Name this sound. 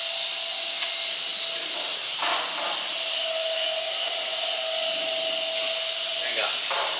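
breathing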